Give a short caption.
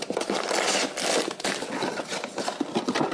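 Food packaging being handled: a cardboard box opened and plastic packets rustling and crinkling, in short bursts with sharp clicks and quiet gaps between.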